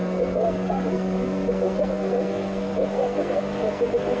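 Citroën Xsara WRC's turbocharged 2.0-litre four-cylinder engine pulling hard at full throttle in sixth gear, a steady note that climbs slightly as the car accelerates.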